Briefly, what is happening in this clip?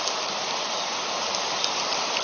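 Heavy rain falling steadily, with many individual drops striking a surface as sharp ticks over a dense, even hiss.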